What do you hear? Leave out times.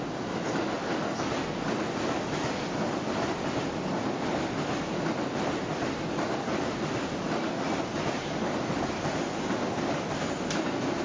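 JR East E531-series electric commuter train running into the station alongside the platform: a steady loud rumble of wheels on rail with scattered clicks from the rail joints.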